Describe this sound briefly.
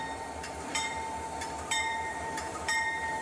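Two diesel locomotives led by Union Pacific EMD SD70ACe 1988 approaching slowly, engines running and growing louder as they near.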